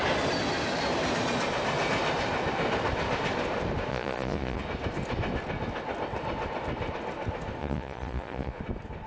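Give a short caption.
Freight train cars rolling past close by, steel wheels clacking over the rail joints.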